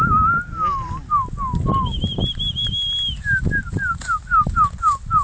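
A series of thin, high whistled notes: wavering and falling glides, a held high note, then about nine quick falling slurs at two or three a second. A low rumble runs underneath.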